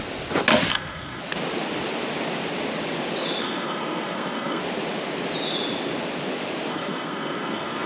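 A few handling knocks and one sharp, loud click about half a second in, then a steady, quiet outdoor background with two short high chirps, one in the middle and one a little later.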